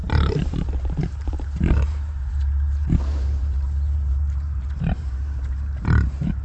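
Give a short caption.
Several pigs grunting and chewing as they root in a hay bale, in short separate sounds over a steady low rumble.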